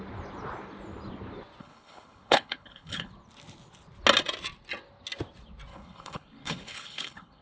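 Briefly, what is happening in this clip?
Spades scraping through ash and burnt straw and knocking against the upturned metal buckets of a chicken-under-bucket fire, as the embers are cleared off.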